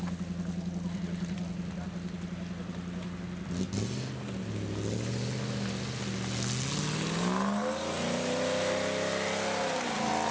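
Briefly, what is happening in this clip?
Off-road Range Rover Classic engine running under load on a muddy climb, the revs rising and falling as the throttle is worked.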